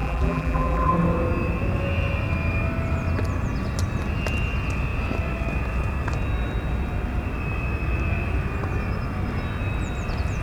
berlin: plänterwald - the city, the country & me: promenade
squeaking sound of the ferris wheel in the abandonned spree park, towboat moves empty coal barges away, crows
the city, the country & me: february 8, 2014